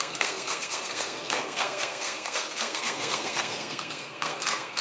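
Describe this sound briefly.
Two metal spatulas striking and scraping on a steel ice-cream cold plate as milk and crushed chocolate wafer are chopped and spread.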